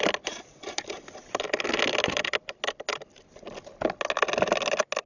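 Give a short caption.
Irregular scraping and rattling with a string of sharp clicks: a metal tool and a cupboard door's hinge being worked as the door is fitted back onto its under-sink cabinet.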